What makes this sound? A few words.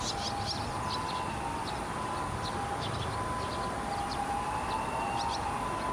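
barn swallow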